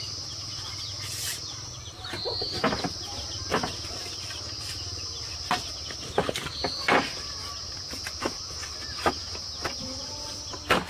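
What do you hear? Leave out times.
Scattered sharp knocks and clacks of bamboo poles and slats being handled and fitted into a bamboo frame.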